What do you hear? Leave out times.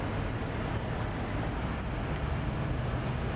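Road traffic: cars and an ambulance driving past close by, their engines running.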